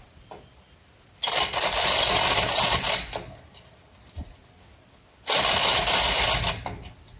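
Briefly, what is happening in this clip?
Hand-operated 2-ton chain fall being worked in spurts.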